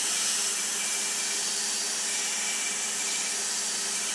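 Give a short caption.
Fraxel skin-resurfacing laser running during treatment.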